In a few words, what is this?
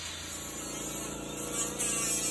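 air tool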